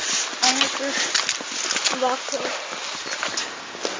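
Footsteps of several people walking on a rocky path, an irregular series of faint scuffs and taps. Short bits of faint voices come in between.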